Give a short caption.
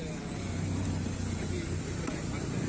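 A large curved knife chopping stingray meat on a wooden chopping block.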